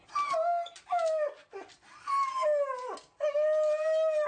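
Beagle mix dog howling at a door: four drawn-out howls, the last the longest and held steady. It is stress howling, of the kind she shows when a family member leaves the house.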